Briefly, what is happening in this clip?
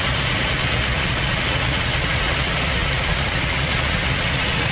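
Tour helicopter's engine and rotor heard from inside the cabin in steady flight: a constant loud rushing noise over a steady low hum.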